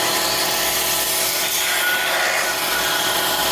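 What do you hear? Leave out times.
Metal spinning lathe running steadily while its forming roller rubs along a spinning sheet-metal bell as it shapes the flare, a continuous machine hum with several steady tones under a scraping rub.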